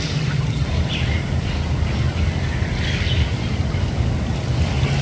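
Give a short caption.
Wind rumbling on the microphone.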